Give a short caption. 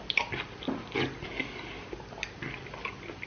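Close-up eating sounds: chewing and slurping spoonfuls of bean soup, with a few sharp clicks of a metal spoon against the bowl.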